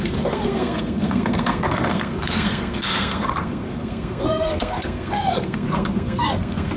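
Puppies whining in several short whimpers that rise and fall, mostly in the second half, over scuffling and clicking of paws and claws against the tub as they scramble in.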